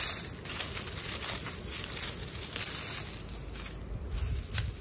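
Dry fallen leaves and pine needles crackling and rustling as a hand rummages through them to pick young mugwort. The crackles come in quick, irregular bursts, loudest in the first couple of seconds, then grow fainter and sparser.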